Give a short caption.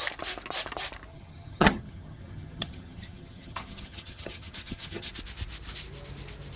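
Fingers rubbing and scrunching vigorously through a client's hair during a head massage, making a dense crackling rustle of hair friction.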